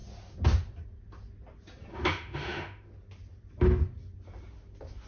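Kitchen cabinet being opened and shut: three sharp knocks about a second and a half apart, the last the loudest, with a brief rustle after the middle one.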